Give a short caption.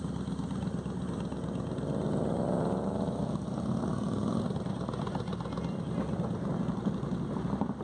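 Cruiser motorcycle engines running as a group rides on the road, a steady low engine note throughout.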